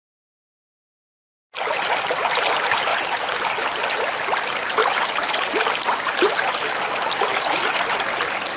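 Dead silence for about two seconds, then the sound of running water, like a babbling stream, cuts in abruptly and runs on steadily, full of small bubbling blips and drips.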